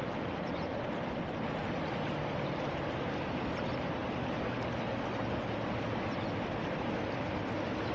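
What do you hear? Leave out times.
Steady rushing of flowing water.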